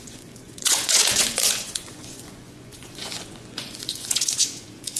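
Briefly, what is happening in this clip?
Rustling handling noise as a wristwatch on a metal bracelet is pulled off its padded display pillow.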